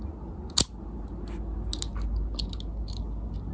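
A small die-cast toy car being handled: one sharp click about half a second in, then scattered small ticks and clicks with soft handling rubbing underneath.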